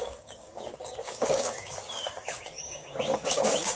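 Dry leaf litter crackling and rustling underfoot, with a couple of short high bird chirps past the middle and a louder crackle near the end.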